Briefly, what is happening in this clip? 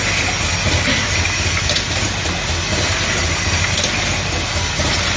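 Ointment filling machine running: a steady mechanical hum and hiss.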